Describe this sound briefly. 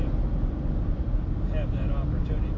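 Chevrolet Camaro SS pace car's V8 running steadily at cruising speed with road noise inside the cabin.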